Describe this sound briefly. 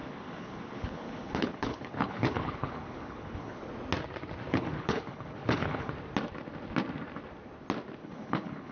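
Fireworks display: aerial shells bursting in a quick, irregular string of sharp bangs.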